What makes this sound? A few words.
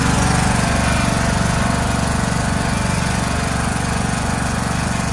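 lawn tractor engine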